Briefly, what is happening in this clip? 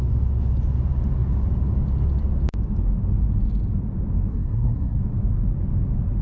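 Steady low rumble of a car driving along a city street, road and engine noise.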